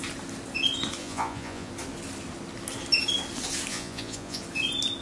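Capuchin monkey giving short, high chirps in quick rising runs, about a second in, near three seconds and again near five seconds, over soft clicks and squelches of slime being worked inside a plastic bag.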